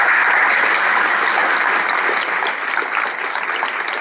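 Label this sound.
applause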